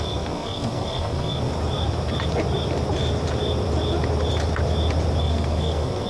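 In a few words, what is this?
insect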